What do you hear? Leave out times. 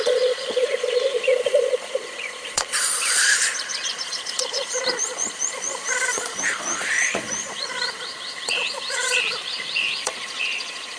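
Male black grouse lekking.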